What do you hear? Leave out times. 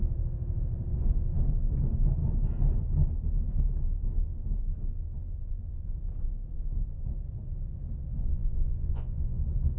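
Inside a diesel passenger train under way: steady low engine and wheel rumble.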